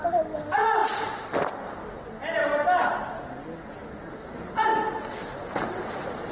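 Loud shouted military drill commands, three short drawn-out calls, answered by sharp knocks as the ranks of soldiers stamp and move on command.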